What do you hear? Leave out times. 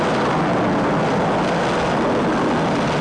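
An engine running steadily and loudly, with many steady tones in the noise.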